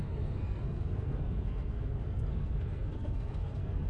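Semi truck driving at highway speed, heard inside the cab: a steady low engine drone with road and tyre noise.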